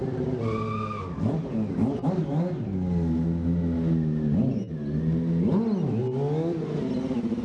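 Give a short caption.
Sportbike engine revved up and let fall again and again, its pitch rising and dropping in long swoops as the bike is ridden through stunts.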